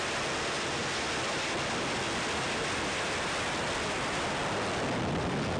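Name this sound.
jet engine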